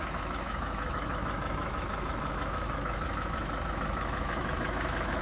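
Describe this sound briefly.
1997 Ford Transit van's engine idling steadily, with an even low pulsing.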